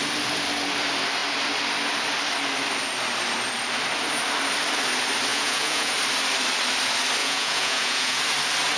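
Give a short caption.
Alcohol-burning pulling tractor engines at full throttle, loud and steady.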